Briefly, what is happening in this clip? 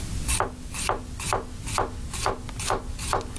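A 210 mm Yoshikane SKD gyuto slicing cucumber into thin rounds.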